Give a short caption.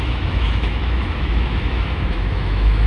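Road traffic: cars and a pickup driving over a level crossing, above a heavy low rumble.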